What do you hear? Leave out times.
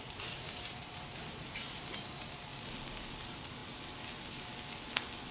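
Black tiger shrimp and a sweet potato slice sizzling in oil on a stainless steel teppanyaki griddle. The hiss swells and fades, with a few sharp clicks of a metal spatula on the steel plate.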